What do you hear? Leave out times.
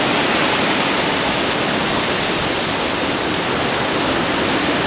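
Strong gusty wind buffeting the microphone, a steady rushing noise with rumbling low down.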